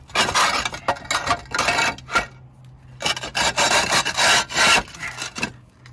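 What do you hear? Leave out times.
Cement roof tiles being slid by hand back down into place, scraping against the neighbouring tiles in several long grinding strokes.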